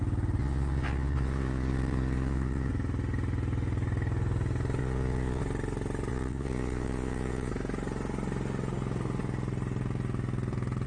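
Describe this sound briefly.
ATV engine running steadily at low speed, heard close up.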